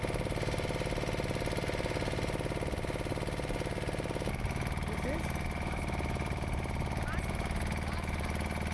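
Small fishing boat's engine running steadily with a thudding, machine-like beat; its note changes about halfway through. Faint voices talk over it.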